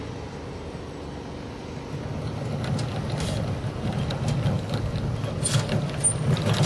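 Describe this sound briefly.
A ride-on line-striping machine's small gasoline engines running steadily.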